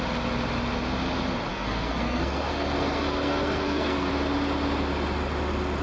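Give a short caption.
Case 580L backhoe loader's turbo diesel engine running under load.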